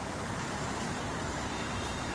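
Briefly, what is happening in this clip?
Steady city street traffic noise, with short high horn beeps sounding several times.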